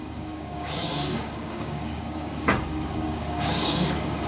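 Truck engine running steadily during a pull of stuck 1000 kcmil copper cable out of an underground vault. Two sharp knocks come about two and a half seconds apart, with short bursts of hiss between them.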